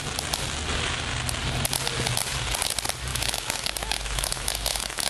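Power Surge ground fountain firework spraying sparks, a steady hiss full of crackling pops that grow thicker about one and a half seconds in.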